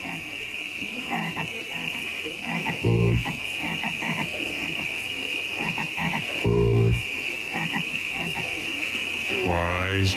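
Deep, gravelly croaks of the Budweiser frogs, one syllable each, calling out 'Bud', then 'Weis', then 'Er' about three and a half seconds apart; the last one rises in pitch near the end. Underneath runs a steady high-pitched night-swamp drone.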